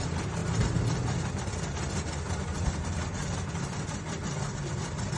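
Metal lathe running steadily, turning a mandrel as steel wire is wound onto it into a coil spring: a low motor hum with faint scattered ticks from the wire and guide.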